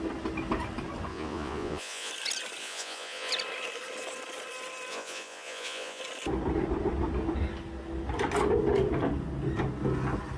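Agricultural mini excavator's diesel engine running while it works, with metallic squealing and clanks from the machine. For about four seconds near the middle the low engine rumble drops out, leaving mostly the high squeal.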